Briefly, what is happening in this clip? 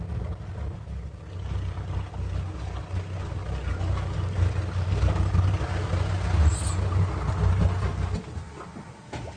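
Triple outboard motors on a center-console boat running at low speed with a deep, steady rumble while docking, their props stirring up the sand in very shallow water.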